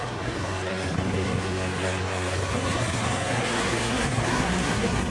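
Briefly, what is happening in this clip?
Small helicopter flying low over open water.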